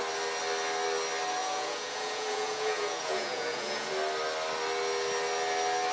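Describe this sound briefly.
Lathe motor running with a steady hum.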